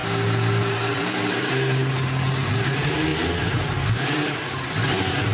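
Kawasaki Ninja ZX-10R's inline-four engine idling, then revved in short throttle blips, its pitch rising and falling a few times from about one and a half seconds in.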